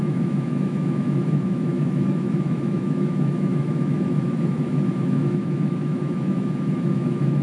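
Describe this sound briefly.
Steady low drone of engine and airflow noise inside the cabin of a Boeing 777-200 descending, with a thin steady tone above it.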